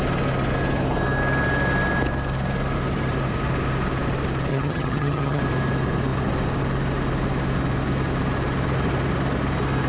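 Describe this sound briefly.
Helicopter turbine engine and rotor running on the ground, heard from inside the cockpit.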